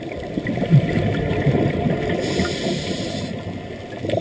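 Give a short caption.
Underwater ambience on a scuba dive: a steady low rumble of water.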